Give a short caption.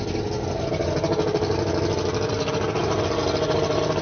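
1991 Mercury Black Max XR4 150 hp six-cylinder two-stroke outboard running at idle. As the Quicksilver throttle/shift lever is worked.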